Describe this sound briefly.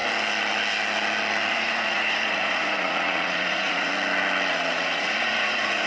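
Ursus 1204 farm tractor's diesel engine running hard as it drags a weight sled. Its note sinks slowly as the engine labours under the load.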